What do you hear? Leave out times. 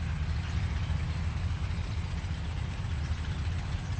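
Farm tractor engine running steadily as it pulls a plough through the soil: a low, even rumble.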